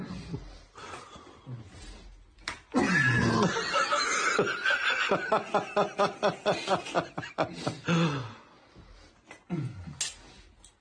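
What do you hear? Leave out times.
Loud laughter in three bouts: long, drawn-out high-pitched stretches.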